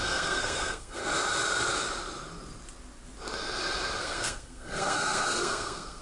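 A person breathing audibly through the nose close to the microphone: several breaths in and out, each a soft hiss lasting about a second, with short pauses between them.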